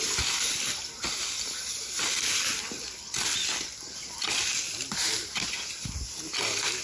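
Hand hoe chopping into dry soil in irregular strokes, with dry grass and weeds rustling as they are pulled up by hand during land clearing.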